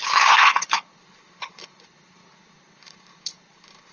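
A short noisy rustle lasting about a second, then two faint clicks over near silence.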